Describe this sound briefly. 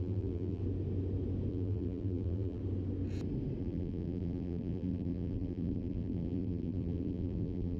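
Single-engine floatplane's engine and propeller droning steadily, heard from inside the cabin.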